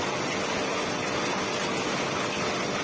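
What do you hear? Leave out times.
Light irregular ticks and taps from handling a small medicine bottle and writing with a pen at a desk, over steady room hiss and a faint hum.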